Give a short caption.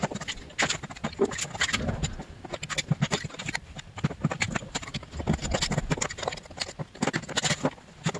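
Utility knife blade cutting and scraping into the plastic of a dirt bike fuel tank around a stripped shroud nut: faint, irregular clicks and short scratches.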